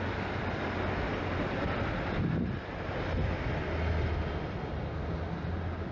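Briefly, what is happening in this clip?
Diesel multiple unit pulling away from the station, its underfloor diesel engines giving a steady low drone under a broad rushing noise.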